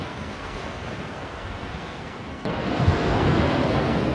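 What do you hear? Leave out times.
Small Lake Michigan waves breaking and washing up on a sandy beach.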